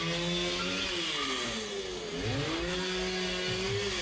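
Electric power tool's motor running at varying speed: it spins up, slows nearly to a stop about halfway through, then speeds up again and holds.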